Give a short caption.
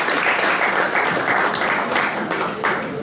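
Audience applauding.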